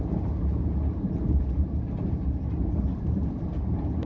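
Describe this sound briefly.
Southeastern electric passenger train running at speed, heard from inside the carriage as a steady low rumble of wheels on track.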